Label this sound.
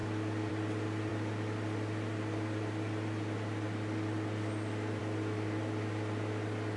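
hum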